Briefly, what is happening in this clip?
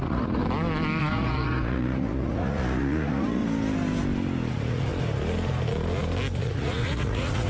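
Motocross bike engine racing hard, its pitch climbing and falling again and again as the throttle is opened and shut.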